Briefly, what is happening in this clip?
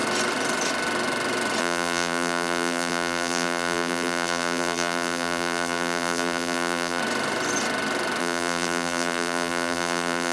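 Film projector running: a steady mechanical whir with faint scattered clicks.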